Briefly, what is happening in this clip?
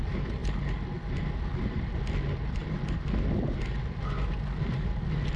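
Wind rumbling on the microphone of a camera on a road bike climbing at low speed, with scattered light clicks and ticks over it.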